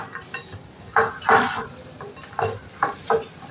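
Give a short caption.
A bare hand mixing moist shredded cabbage and ground spices in a ceramic bowl: faint, irregular rustles, scrapes and light knocks against the bowl.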